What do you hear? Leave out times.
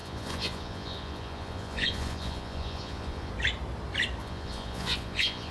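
Budgerigars and zebra finches chirping and calling.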